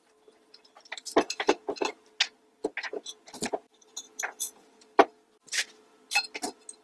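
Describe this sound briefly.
Irregular clicks, taps and knocks from handling a grey metal wiring-box cover on a spot welder.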